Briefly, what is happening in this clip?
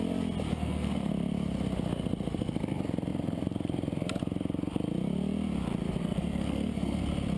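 Dirt bike engine running continuously and revving up and down as the bike is ridden over a rough dirt trail.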